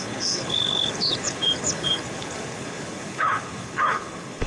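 Birds calling over a steady background hiss: a few short, thin, high chirps and whistles in the first two seconds, then two louder, lower calls about half a second apart near the end.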